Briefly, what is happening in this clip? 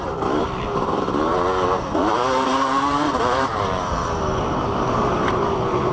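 Dirt bike engine revving hard and falling back over and over, its pitch climbing and dropping with throttle and gear changes as the bike is ridden around a motocross track.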